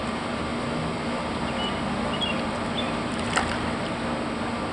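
Steady background hum and hiss with a faint single click about three and a half seconds in.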